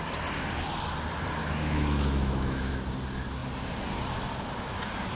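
A motor vehicle's engine hum passing, swelling to its loudest about halfway through and then fading, over steady wind and rolling noise from a moving bicycle. A couple of sharp clicks.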